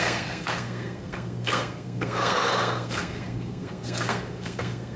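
A woman breathing hard from exertion during lunges with dumbbell curls: several short, sharp breaths and one longer exhale about halfway through. A faint steady hum lies underneath.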